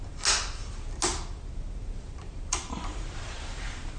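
Three sharp clicks from a 1981 Suzuki GS450L's handlebar switches, unevenly spaced, as the lights are switched on and off to check them.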